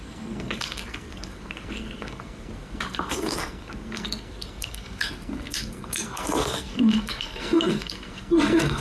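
Close-up mouth sounds of a person eating soft beef bone marrow: a wet slurp off a spoon at the start, then irregular chewing and sucking. Small clicks and scrapes of a metal spoon digging marrow out of a cut bone run between them.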